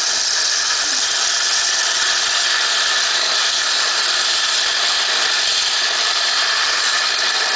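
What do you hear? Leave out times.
Inland DFS-100 diamond band saw running steadily while a coral frag on its rock base is pushed through the blade.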